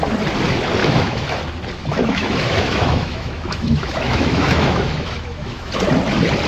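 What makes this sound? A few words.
paddle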